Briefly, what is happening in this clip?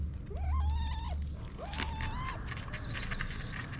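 Kitten mewing.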